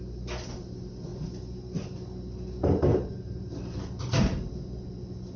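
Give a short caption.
A few short knocks and clunks as kitchen cupboard doors and things on the counter are handled.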